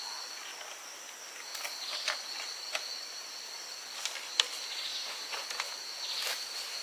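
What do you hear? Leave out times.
Forest insects making a steady high buzz that stops and starts again several times. Under it are faint scattered clicks and knocks from bamboo poles being handled.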